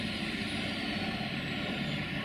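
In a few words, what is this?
gas torch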